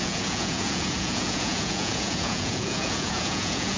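Waterfall pouring into a rocky plunge pool: a loud, steady rush of falling water with no let-up.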